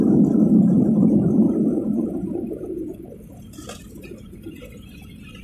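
Jet airliner's landing-roll noise heard inside the cabin: a loud low roar from the engines and the runway roll, which fades away over about a second from two seconds in as the aircraft slows, leaving a faint rumble.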